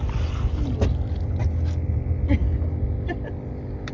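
Water splashing as a fish thrashes in a landing net beside a boat hull, with a few short knocks over a steady low rumble of wind and water.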